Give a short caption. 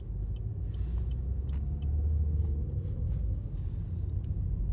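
Car cabin while driving: steady engine and tyre rumble.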